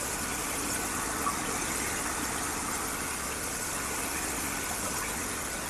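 Steady hiss of water spraying from a J-Rod pressure-washer wand, rinsing house siding and a front door at low pressure, with a low machine hum underneath.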